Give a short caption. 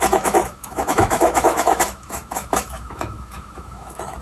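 An orange plastic comb scratching over a mannequin head's scalp and through its hair, in runs of rapid, dense strokes.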